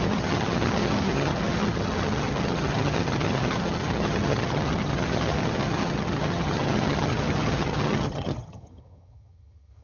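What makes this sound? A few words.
engine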